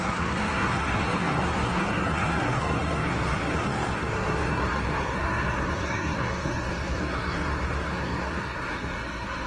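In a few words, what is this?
diesel locomotive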